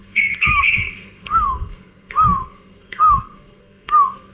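Whistled bird call used as masteran: a short note that rises and falls, repeated six times about once a second, each with a dull low thump under it. A longer, higher whistle overlaps the second note.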